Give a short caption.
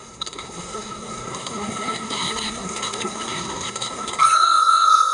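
A giant insect's wings buzzing, growing steadily louder as it comes closer.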